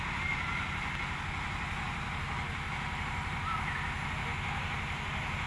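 Diesel generator running steadily, a low even engine rumble with a hiss of ambient noise over it.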